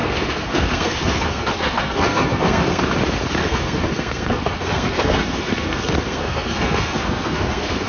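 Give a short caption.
Passenger train running along the track at speed, wheels rolling on the rails in a steady, unbroken rumble, heard from beside the coach.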